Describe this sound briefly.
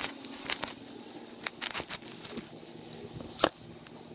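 Ryobi cordless staple gun firing staples through chicken wire into timber, a sharp snap with each shot, about two dozen shots at an uneven pace.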